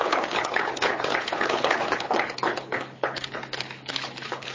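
Applause: many people clapping, a dense, irregular patter of hand claps, over a steady low hum.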